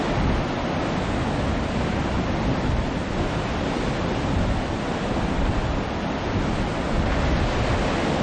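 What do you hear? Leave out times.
Steady rushing of a large waterfall's falling water, with wind buffeting the microphone.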